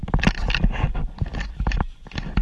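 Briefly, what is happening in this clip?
Skis scraping and hissing over snow at speed, with wind rumbling on the camera's microphone.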